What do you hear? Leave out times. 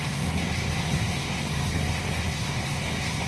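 Large band sawmill running steadily with a deep, even machine hum.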